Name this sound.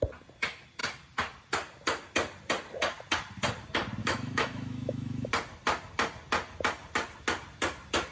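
hammering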